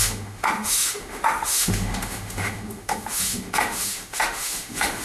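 Plastering float scraped over wet gypsum plaster on a ceiling in a series of short, sharp strokes, about one every second or less, as the surface is smoothed and excess plaster taken off.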